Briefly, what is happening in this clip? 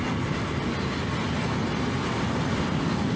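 Freight train of flat wagons loaded with steel sections rolling steadily past at close range, a continuous loud rumble of wheels on rail. A faint high wheel squeal comes in now and then.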